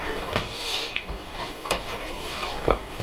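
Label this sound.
pouring liquid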